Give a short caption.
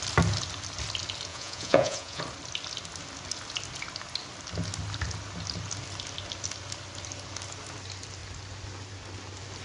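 Potato sticks frying in hot oil in a pan, a steady crackling sizzle.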